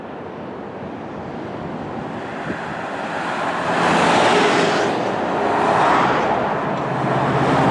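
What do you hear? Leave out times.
Fire engine's siren wailing up and down as it pulls away.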